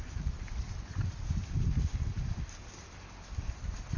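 Holstein dairy cows moving about and grazing close by on pasture: irregular low thuds, loudest a second or two in.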